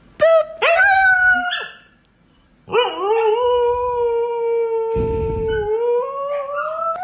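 Siberian husky howling: two short yowls about half a second in, then after a pause one long howl that holds steady and rises in pitch near its end.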